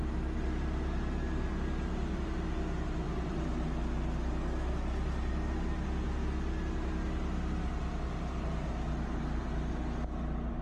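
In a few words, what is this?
tractor engine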